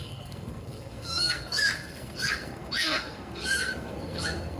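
Long-tailed macaques giving a run of short, high squeals, about six in a row, starting about a second in and loudest about three seconds in.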